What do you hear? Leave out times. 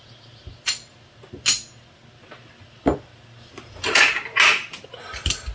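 Casino chips clicking as they are set down and stacked on a felt craps layout: a few separate sharp clicks.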